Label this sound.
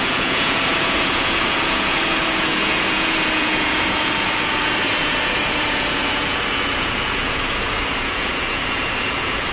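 bus engine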